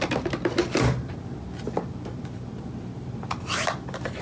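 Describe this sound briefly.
Irregular clicks, taps and knocks of plastic stamping supplies being handled: ink pad cases closed, picked up and set down on the work table.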